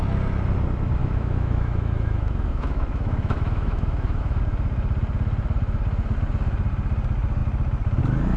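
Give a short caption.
Bajaj Dominar 400 single-cylinder engine running at road speed, with wind noise on the microphone.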